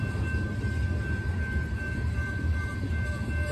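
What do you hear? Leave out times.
Freight train cars rolling past: a steady low rumble of wheels on rail, with a thin steady high-pitched tone above it.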